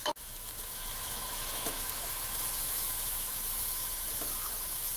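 Chopped tomatoes, onion and spices sizzling steadily as they fry in a stainless-steel saucepan, with one sharp click just after the start.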